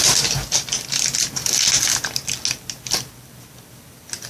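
Plastic wrapping crinkling and rustling as it is handled, in quick bursts that stop about three seconds in.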